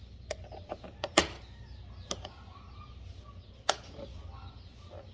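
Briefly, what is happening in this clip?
Sharp metallic clicks and taps, spaced irregularly, as fingers and scissors pry at the stiff opening key fixed to the lid of a tin can, over a low steady hum.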